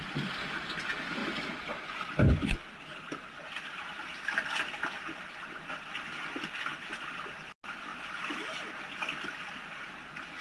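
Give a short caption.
Small sea waves lapping and sloshing against shore rocks, with a few knocks and thumps from gear being set into a plastic kayak.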